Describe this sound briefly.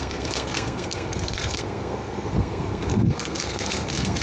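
Plastic spice packet crinkling and rustling in clusters of short crackles as ground cumin is tipped onto chicken in a steel bowl.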